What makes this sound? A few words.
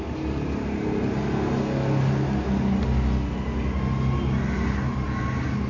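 vehicle engine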